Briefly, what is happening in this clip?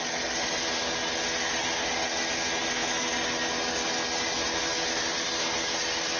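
Pressure washer running with a snow foam lance, spraying foam.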